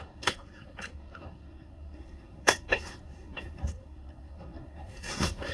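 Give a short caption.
Hand screwdriver tightening a screw in a wooden block on an aluminium T-track rail, with scattered small clicks and knocks of wood and metal being handled.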